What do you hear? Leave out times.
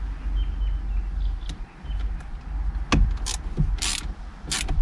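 Irregular clicks, taps and short scrapes of small parts and hand tools being handled during steering wheel removal work, some sharper than others, with no steady rhythm.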